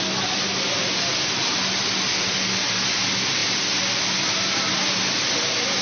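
Steam locomotive venting steam in a loud, steady hiss, with a low hum that comes and goes underneath.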